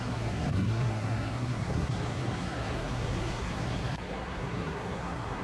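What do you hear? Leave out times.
Road traffic noise from vehicles on a busy roadway.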